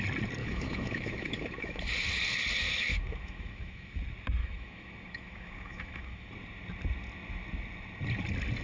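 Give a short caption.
Underwater sound of a diver breathing through a regulator.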